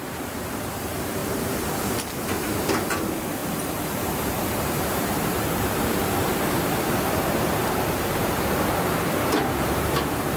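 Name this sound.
impact wrench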